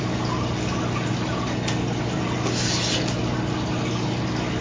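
Steady room tone: a low electrical hum and even hiss, with a few faint, light clicks scattered through it.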